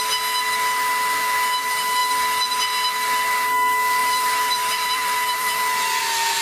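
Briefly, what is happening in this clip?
CNC milling machine with its spindle running at speed, a steady high whine while an end mill cuts a metal block.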